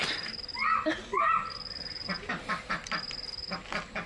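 Two short animal calls about a second in, over a high-pitched pulsing note that repeats in bursts roughly every second and a half, with scattered faint clicks.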